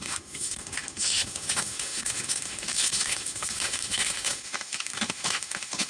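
Eggs and ham frying in oil in a four-compartment heart-shaped pan, sizzling and crackling with many sharp spatter pops. The sizzle cuts off shortly before the end.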